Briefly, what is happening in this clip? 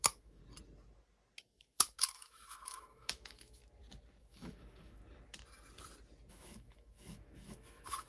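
Small, sharp clicks and snaps, scattered irregularly, as a utility knife blade picks and breaks tiny support pieces out of the screw holes of a 3D-printed plastic case, with light scraping of the blade on the plastic.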